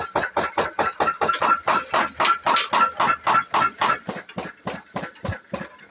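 Home-built diaphragm-piston Stirling hot-air engine on a ride-on miniature locomotive running, a steady rhythmic mechanical knocking of about five or six beats a second.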